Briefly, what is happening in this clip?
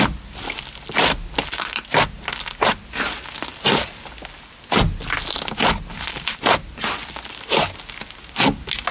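Thick, glossy butter slime with soft clay mixed in, being squished, poked and stretched by hand.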